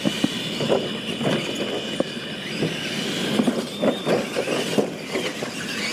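Radio-controlled monster trucks racing on dirt: a high motor and gear whine that rises and falls with the throttle, over a running clatter of tyres, suspension and bodies knocking as they cross the ramps.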